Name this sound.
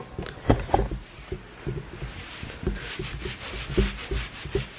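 water tap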